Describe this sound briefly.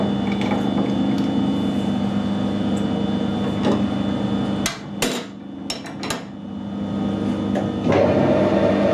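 Metal clinks and taps of a large adjustable spanner and a lathe carrier on a test bar set between the lathe centres, over a steady machine hum.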